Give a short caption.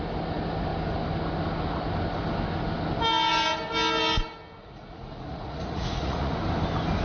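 A diesel locomotive horn sounds.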